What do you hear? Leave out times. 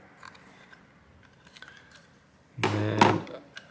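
Small screws being turned into a 2.5-inch SSD's thin metal caddy with a hand screwdriver: faint clicks and a soft scraping of metal on metal.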